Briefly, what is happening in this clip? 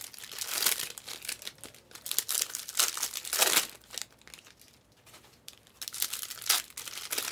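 Plastic wrappers of 2022-23 Panini Mosaic Fast Break basketball card packs crinkling and tearing as the packs are opened one after another, in irregular rustling bursts with short pauses between them.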